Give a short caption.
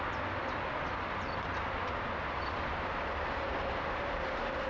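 A freight train of container and tank-container wagons rolling past on the rails, with steady wheel rumble and clatter.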